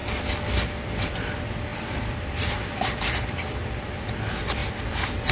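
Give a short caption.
Magic: The Gathering trading cards being handled and flipped through, a string of light, irregular clicks and slides.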